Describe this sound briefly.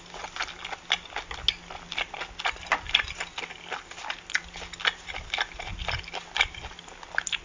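Close-miked mukbang eating sounds: wet chewing and lip smacks over a mouthful of spicy seafood stew with udon noodles and octopus. They come as a rapid, irregular run of sharp clicks.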